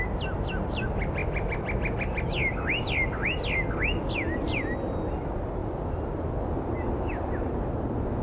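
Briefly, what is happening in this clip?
American goldfinch singing.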